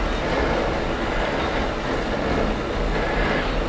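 Bike drivetrain spinning on a Wahoo KICKR 2018 direct-drive smart trainer at about 20 mph: a steady, quiet whir of chain, cassette and trainer flywheel, with no knocks or clicks, picked up by a lavalier microphone.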